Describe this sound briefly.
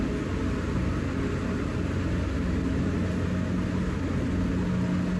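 Steady low hum with an even hiss: background noise of a running machine.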